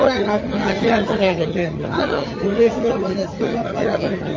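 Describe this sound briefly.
Several people talking at once, their voices overlapping into steady chatter.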